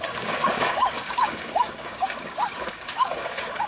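Water splashing as feet and hands churn a shallow stream, with a short animal call repeating two to three times a second over it.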